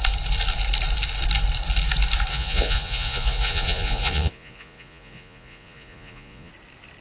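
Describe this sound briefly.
Underwater camera audio: a loud, steady rush of water over the camera housing as the diver moves.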